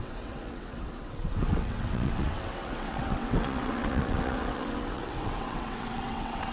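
A car's engine left running with a steady hum and a rushing of air, heard from beside the car with wind buffeting the microphone; the car is steaming after striking something hard. A single sharp click about three seconds in.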